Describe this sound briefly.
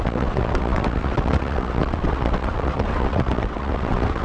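Suzuki Bandit motorcycle's inline-four engine running at steady road speed, its note shifting in pitch a few times, under heavy wind noise on the microphone.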